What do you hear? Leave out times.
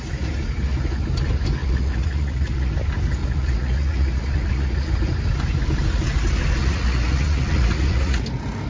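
Steady low rumble of a Toyota Hilux pickup's engine and tyres on a rough, stony road, heard from inside the cab.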